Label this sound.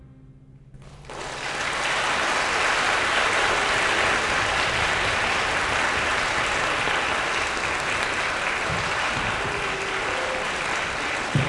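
audience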